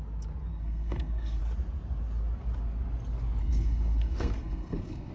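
Steady low rumble with several sharp clicks and knocks of keys and a car door being handled at a parked car, the loudest a little over four seconds in.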